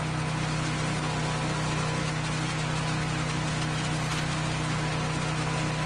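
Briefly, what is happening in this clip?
Cast iron Kohler K341 16 hp single-cylinder engine of an Allis Chalmers 416 garden tractor running steadily, driving the composter attachment as dry leaves are fed in and shredded.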